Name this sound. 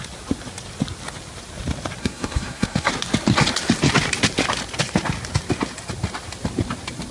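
horse hooves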